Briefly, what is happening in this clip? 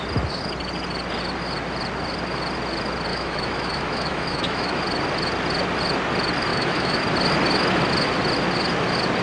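Rushing river current, a steady hiss that grows slowly louder, with a high, fast-pulsing insect chirp running over it.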